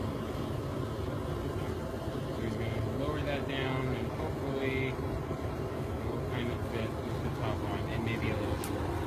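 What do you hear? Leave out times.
Homemade black-pipe venturi propane burner firing into a small refractory-lined furnace, a steady rushing noise with no change in level.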